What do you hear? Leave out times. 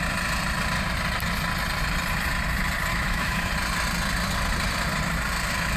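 Rice combine harvester engines running steadily at idle or low speed, an even mechanical drone that does not change.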